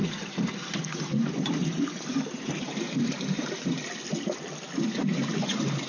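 Water sloshing and trickling around a fishing boat: an irregular splashing and gurgling with no steady rhythm.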